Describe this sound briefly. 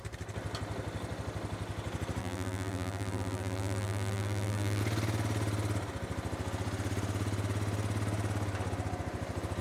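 ATV engine running at low speed, a steady low hum with an even pulse.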